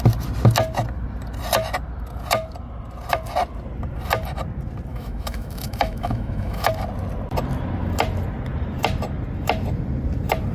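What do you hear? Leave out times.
Kitchen knife chopping carrots on a plastic cutting board.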